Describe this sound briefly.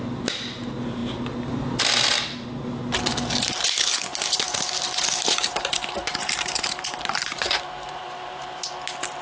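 Canon EOS-1D X Mark II being handled: scattered clicks and a crackly rustling stretch as its memory-card door and cards are worked.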